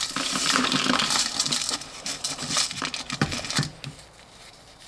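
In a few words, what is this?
metal scraping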